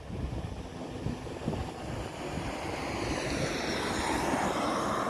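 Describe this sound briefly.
A car drives past close by.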